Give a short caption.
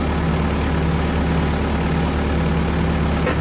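TimberKing 2000 bandsaw sawmill's engine idling steadily with no cut under way.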